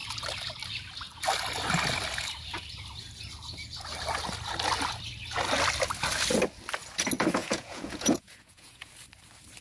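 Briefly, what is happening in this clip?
Pond water sloshing, splashing and gurgling as a green bamboo tube is dipped in and filled.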